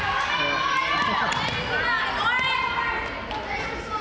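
Many young voices shouting and cheering at once in a gymnasium, the noise of players and spectators reacting to a won volleyball point.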